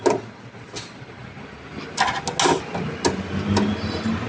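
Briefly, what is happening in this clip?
Scattered small clicks and taps as wire ends are pushed into a hybrid solar inverter's AC output screw terminals and tightened with a screwdriver.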